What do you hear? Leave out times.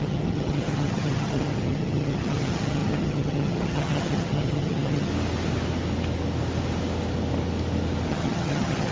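The engine of a large machine running steadily, a constant low drone, as it hauls a fabric arena roof cover over its frame by long lines and pulleys. An even rushing noise lies underneath.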